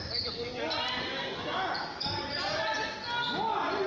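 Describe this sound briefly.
Basketball bouncing on a hardwood gym floor during play, against shouting voices of players and spectators, all echoing in a large hall.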